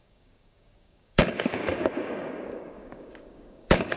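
Two pistol shots about two and a half seconds apart. Each rings out with a long echoing tail that has smaller cracks in it.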